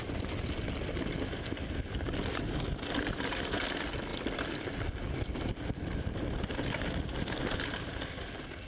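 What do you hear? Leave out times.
Mountain bike descending a dirt singletrack: continuous tyre rumble and rattling of the bike, heard from a handlebar-mounted camera with wind buffeting the microphone.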